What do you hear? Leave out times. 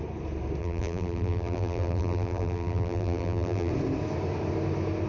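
Cabin ride noise of a Scania N230UD Alexander Dennis Enviro 400 double-decker bus on the move: the diesel engine's low drone under rattles from the body panels and fittings.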